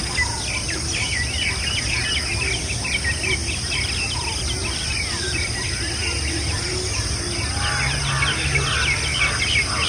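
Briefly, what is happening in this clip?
Natural outdoor ambience: a steady high insect drone under many small birds chirping and twittering.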